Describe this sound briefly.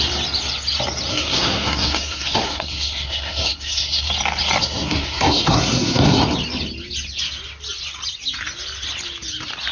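Birds chirping.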